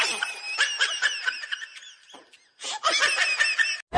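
Laughter in quick snickering bursts, in two runs with a short pause about two seconds in.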